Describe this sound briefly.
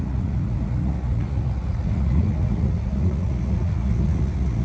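1983 Dodge Power Ram's carbureted V8 engine idling steadily.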